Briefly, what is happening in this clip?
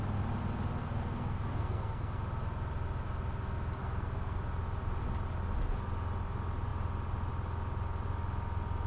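Detroit Diesel 6-71 two-stroke diesel of a 1948 GMC Silversides bus running under way, heard from inside the cab along with road noise.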